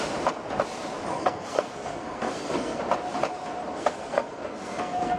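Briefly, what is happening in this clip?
Narrow-gauge steam train on the 3 ft gauge Isle of Man Steam Railway pulling its coaches past.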